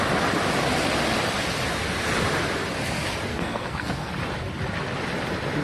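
Small waves breaking and washing up on a sandy beach, a steady rushing surf, with wind on the microphone.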